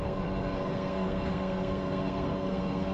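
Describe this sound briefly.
1999 Mercury 25 hp two-stroke, two-cylinder outboard running at high speed, with water rushing past the hull.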